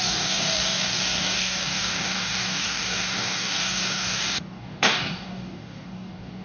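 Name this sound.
faucet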